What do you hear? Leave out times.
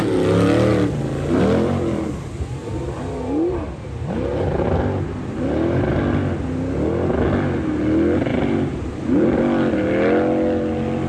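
Racing jet boat's engine at high revs as it passes, its pitch swinging up and down with the throttle.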